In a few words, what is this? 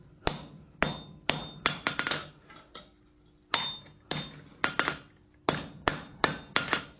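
hammer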